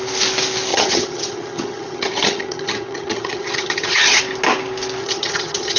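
Trading cards handled at a table, with scattered light taps and clicks, and a card pack's wrapper crinkling as it is torn open about three and a half seconds in; the sharpest tap comes just after.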